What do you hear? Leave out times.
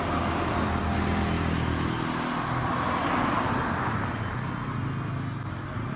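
Road traffic passing by.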